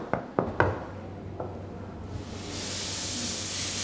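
Knuckles rapping four times in quick succession on a hard countertop, then a steady high hiss that rises in about two and a half seconds in and holds.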